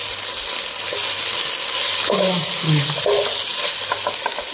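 Onion, tomato and spice masala sizzling in a nonstick pan while a wooden spatula stirs and scrapes through it, with a few louder scrapes around two to three seconds in.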